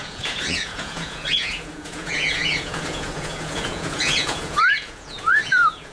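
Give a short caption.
A flock of cockatiels fluttering in an aviary.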